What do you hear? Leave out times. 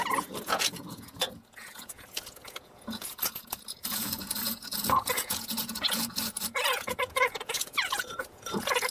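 Manual chain hoist working under the load of a cast-iron mill table hanging in a lifting strap: the hand chain runs through the hoist in a fast rattle of clicks, with clinks of loose chain, pausing briefly a couple of times.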